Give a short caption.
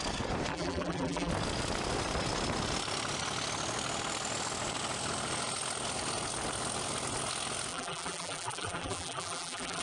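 Class 37 diesel-electric locomotive's English Electric V12 engine working under load, heard from the train just behind it, with a steady high turbocharger whistle.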